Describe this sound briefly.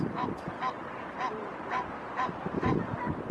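Egyptian geese calling.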